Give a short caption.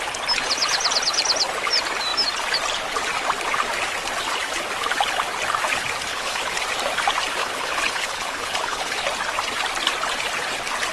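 A brook running and trickling steadily over stones.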